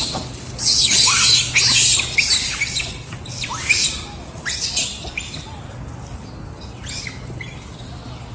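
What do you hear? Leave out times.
Young macaques squealing while play-fighting.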